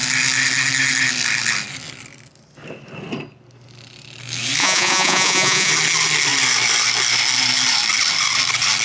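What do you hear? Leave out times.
Handheld rotary tool with a small wire brush running against the aluminium cylinder head around the valve seats, cleaning and blending the combustion chambers. It runs in three long bursts.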